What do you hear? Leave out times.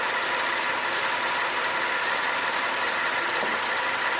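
Ford 2.7-litre EcoBoost twin-turbo V6 idling steadily.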